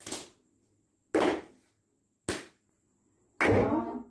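Mridangam strokes played slowly and evenly, one stroke about every second, each sharp at the start with a short ring. The last stroke is the loudest.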